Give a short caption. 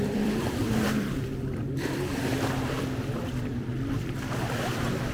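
A motorboat engine running steadily, heard over waves washing on the beach.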